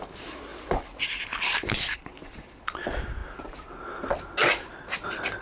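Spray bottle squirting cleaner onto a leather car seat in a few short hissing sprays, with sharp clicks and handling knocks between them.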